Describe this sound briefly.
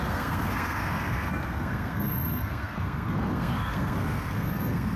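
Road traffic going past.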